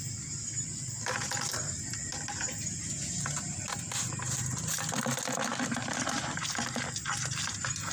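Irregular clicks, crackles and rustling from people moving and handling things at the river's edge, louder in two clusters, near the start and just past the middle. Behind them is a steady high insect chorus and a low rumble.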